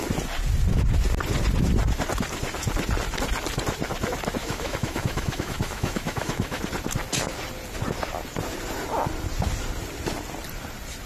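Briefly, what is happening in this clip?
Footsteps on a dirt path strewn with dry straw, irregular, with scattered light crunches and clicks.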